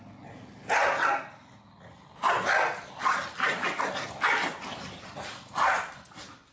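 Corgi barking repeatedly in short, sharp barks: a pair about half a second in, then a quick string of them after a short pause.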